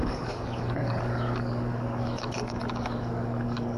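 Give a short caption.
Footsteps and scattered light clicks on stone paving over a steady low hum.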